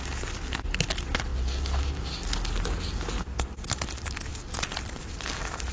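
Hands crushing and crumbling blocks of reformed gym chalk: a dense, irregular run of crunchy crackles and snaps over a low rumble.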